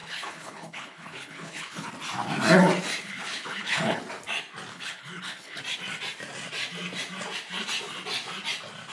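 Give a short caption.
A Rottweiler and a pug panting hard and scuffling during rough play, with small clicks and rustles of movement throughout.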